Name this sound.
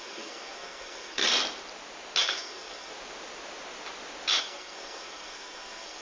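barbell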